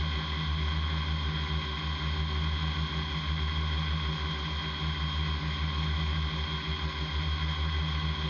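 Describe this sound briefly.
Multirotor drone's electric motors and propellers whining steadily while it hovers, several pitches held together over a low hum.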